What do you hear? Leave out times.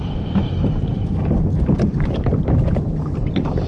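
Water lapping against a kayak's hull, with wind rumbling on the microphone and scattered small knocks and clicks.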